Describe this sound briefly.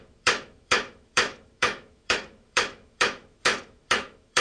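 Hand hammer striking a red-hot steel axe head on an anvil, forging it to final shape: a few lighter taps.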